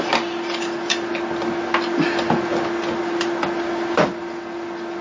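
Scattered clicks and knocks of an Aiwa boombox's plastic casing and carry handle being handled and fitted back into place, with one sharp snap about four seconds in. A steady hum runs underneath.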